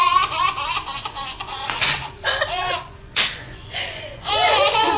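Baby laughing in three high-pitched bouts, with two sharp smacks about two seconds in and a little later.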